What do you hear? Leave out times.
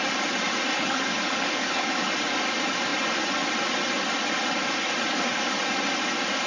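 Steady rushing roar of Purakaunui Falls, a three-tiered cascading waterfall, an even noise that does not change.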